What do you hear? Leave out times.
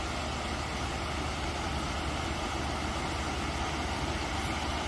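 Hind 999 combine harvester running steadily while its auger unloads grain into a tractor trolley, with a steady low engine hum under dense machine noise.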